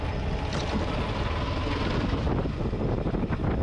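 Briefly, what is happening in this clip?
Honda Falcon 400 single-cylinder motorcycle running under way, with heavy wind rumble on the microphone.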